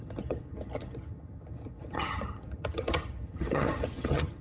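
Scissors snipping the ties that hold a plastic toy dinosaur figure in its box, with the cardboard-and-plastic packaging rustling and clicking irregularly; the sharpest snap comes about three and a half seconds in.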